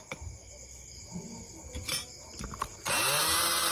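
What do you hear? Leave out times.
Black & Decker cordless drill, running on its newly fitted LiFePO4 battery pack, drilling holes through a thin sheet.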